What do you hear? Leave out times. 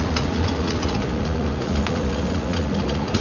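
Bread slices toasting in butter on a flat-top griddle, sizzling, over a steady low hum, with a few louder stretches of hiss.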